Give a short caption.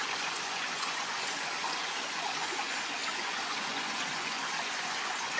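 Shallow stream running steadily over stones and gravel.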